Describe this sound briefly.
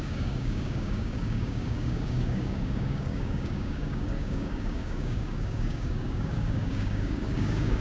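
Street traffic: car engines running steadily as vehicles go by.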